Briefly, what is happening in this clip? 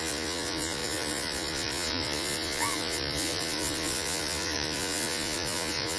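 Steady low room hum.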